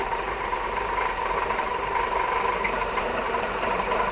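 Belt-driven yarn beam of a doormat-making machine starting up just after the start and running steadily, the pulley and coupling spinning the yarn beam with an even mechanical whir and a constant hum.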